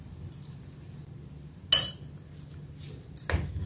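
A sharp clink of metal or plastic on a glass mixing bowl about two seconds in. Near the end, a spoon knocks and scrapes in the bowl as stirring of the wet grated potato begins.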